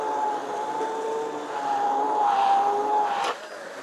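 Electric hand blender running in a thick pot of cooked lentils, rice, wheat and barley, pureeing the haleem base: a steady motor whine whose pitch sags a little as it works the mix, then cuts off about three and a half seconds in.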